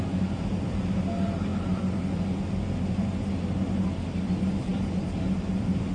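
Range Rover engine idling steadily, a low even hum that is a little loud, heard from the driver's seat with the doors open.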